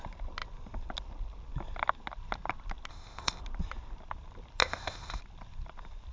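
Stream water rushing around an inflatable kayak in a strong, shallow current, with a steady low rumble and irregular sharp clicks and knocks.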